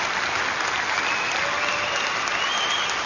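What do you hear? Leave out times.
Large audience in a concert hall applauding steadily.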